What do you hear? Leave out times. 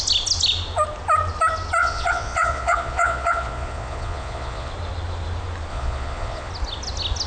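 Wild turkey calling a run of about ten evenly spaced yelps, each a few notes higher than the last. Before and after them a small bird gives quick runs of high chirps.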